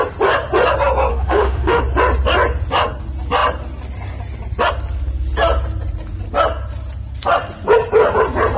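Dogs barking repeatedly: a quick run of barks, a few spaced single barks, then another rapid run near the end, over a low steady rumble.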